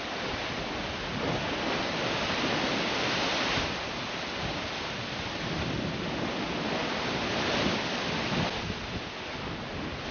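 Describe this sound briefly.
Rough ocean surf breaking and washing against rocky cliffs, swelling louder several times as waves come in, with wind buffeting the microphone.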